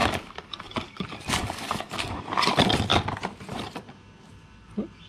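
Cardboard parts boxes being rummaged and slid against each other while a belt idler pulley is lifted out: a quick run of rustles, scrapes and knocks that stops about three and a half seconds in.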